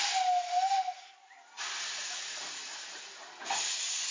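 Narrow-gauge steam locomotive blowing its whistle, one steady note that stops about a second in, followed by hissing steam that grows suddenly louder near the end as steam blows out around the cylinders.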